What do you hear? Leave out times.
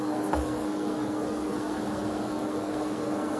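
Canister vacuum cleaner running steadily, its motor giving a constant tone over a rush of suction noise.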